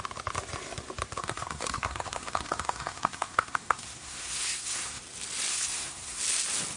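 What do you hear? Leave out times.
Close-miked ASMR handling of a sponge and water orbs.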